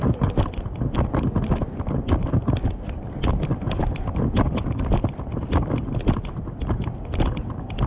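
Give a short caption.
Footsteps of a person walking on pavement, a continuous run of shoe clicks, over the low rumble of a camera held in the swinging hand.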